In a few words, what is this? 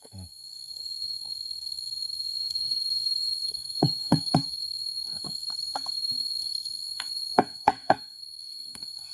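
insect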